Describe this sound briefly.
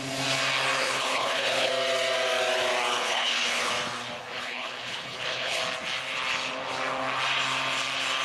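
Paramotor engine and propeller running at high power, a steady buzzing drone.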